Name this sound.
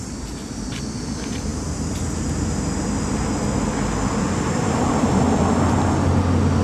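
vehicle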